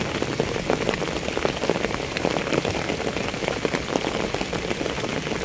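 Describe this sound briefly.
Steady rain falling on a surface, a dense mass of small drop impacts at an even level throughout.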